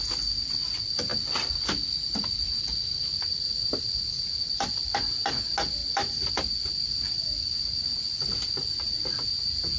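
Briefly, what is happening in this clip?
Insects droning at one steady high pitch throughout, over scattered sharp knocks and taps.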